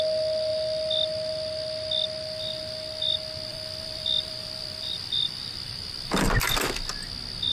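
A two-tone doorbell chime dying away over the first few seconds, with faint high chirps about once a second. Near the end comes a short cluster of clicks and knocks from a door latch as the front door is opened.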